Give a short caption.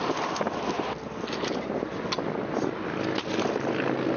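Freestyle kick scooter rolling on rough pavement.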